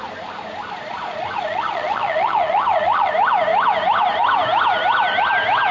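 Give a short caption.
Several sirens of a motorcade's escort vehicles sounding together as they pass.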